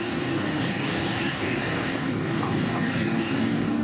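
Small car driving, a steady mix of engine hum and road noise that cuts off suddenly at the end.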